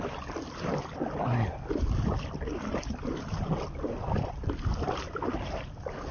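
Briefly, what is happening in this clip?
Shallow seawater sloshing and splashing in a rapid, uneven run of small surges, with low gusts of wind buffeting the microphone now and then.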